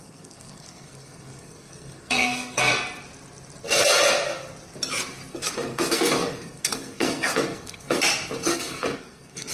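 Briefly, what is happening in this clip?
A metal spoon clinking and scraping against a frying pan while stirring a thick curry.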